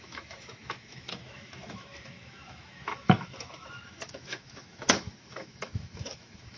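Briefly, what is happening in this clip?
Scattered clicks and knocks from handling a projector's circuit board and working its wire connectors loose inside the opened chassis.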